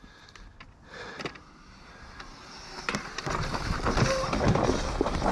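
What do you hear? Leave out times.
Mountain bike riding down a loose, rocky trail: tyres crunching and skidding over stones, and the bike rattling over bumps.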